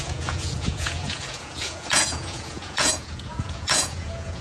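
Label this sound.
metal striking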